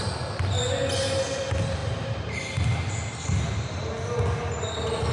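A basketball bouncing on a hardwood gym floor about once a second during play, with short high squeaks from sneakers on the court.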